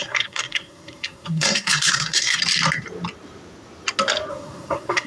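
Handling noise from a plastic toy engine and tender turned over in the hands: scattered small clicks and rattles of plastic parts, with a denser run of rattling about one and a half to three seconds in.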